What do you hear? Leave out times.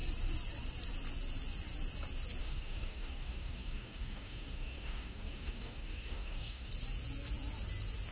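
A steady chorus of insects buzzing at a high pitch without a break, over a low steady rumble.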